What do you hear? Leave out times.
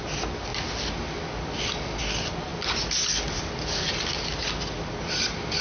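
Marker pen tip rubbed along the edges of cardstock pieces, making faint scratching strokes, with the card sliding and rustling as the pieces are handled and a few louder swishes of paper.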